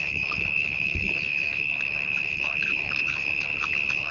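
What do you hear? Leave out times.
Rainforest insect chorus.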